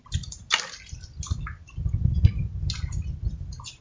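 Scattered small clicks and wet, squishy sounds of cooked shellfish shells being picked apart and sucked clean by hand, over a low rumble that swells in the middle.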